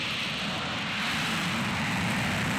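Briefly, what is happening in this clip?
Fighter jet engine running in afterburner, a loud, steady roar.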